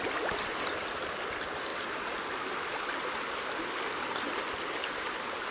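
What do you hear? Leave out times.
River current flowing, a steady watery rush.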